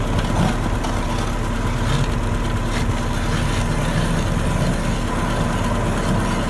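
Steady low rumble with a faint constant hum, unchanging throughout, with no distinct knocks or clicks.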